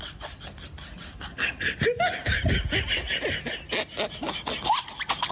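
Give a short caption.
Scottish Fold cat chattering at something outside the window.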